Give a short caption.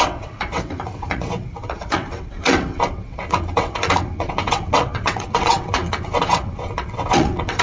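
Hand tools and metal fittings clicking and clinking irregularly as a boiler's faulty thermocouple is being removed from the gas valve.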